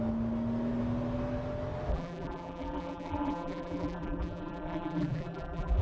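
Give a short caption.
Porsche 986 Boxster S's 3.2-litre flat-six engine under racing load, heard from inside the cabin with road and wind noise.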